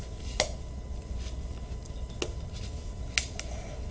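Cardboard packaging of a headset box being handled and worked open, giving a few scattered sharp clicks and taps over a steady low background hum.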